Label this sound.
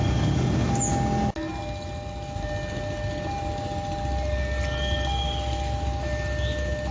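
train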